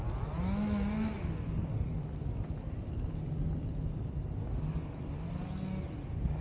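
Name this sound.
vehicle engine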